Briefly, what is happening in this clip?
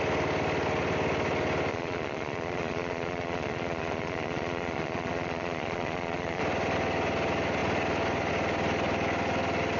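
Old 11 HP gas engine of a log splitter running steadily just after a cold start without choke, its pitch creeping slowly upward.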